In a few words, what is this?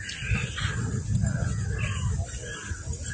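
bird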